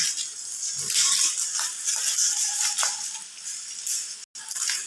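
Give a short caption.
Rabbits chewing long grass blades: irregular crisp crunching and snipping clicks.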